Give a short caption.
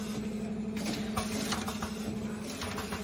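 Automatic ice-pop pouch form-fill-seal packing machine running: a steady motor hum under repeated mechanical clacks from the sealing and cutting mechanism.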